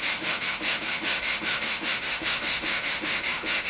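Chisel steel being honed on a wet extra-coarse DMT diamond plate in a General sharpening jig: quick, even back-and-forth scraping strokes, several a second. The bevel is being ground down to one clean facet, with a burr already raised on the back.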